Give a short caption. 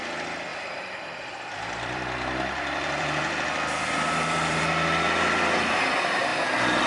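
Semi trucks' diesel engines running as they pull away.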